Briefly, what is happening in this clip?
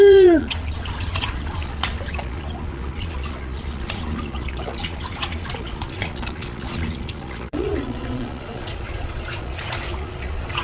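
Pool water being splashed and trickling as children kick their feet in a small splash pool, over a steady faint hum. A child's drawn-out voice opens it, and short bits of children's voices break in now and then.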